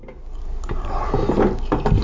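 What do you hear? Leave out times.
Close-miked chewing and wet mouth sounds of a person eating spiced rice, mixed with fingers scraping and pinching grains off a metal baking tray.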